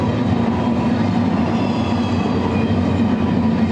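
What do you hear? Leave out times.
Double-stack intermodal train of loaded container well cars rolling past at speed: a steady, loud rumble and rattle of steel wheels on rail.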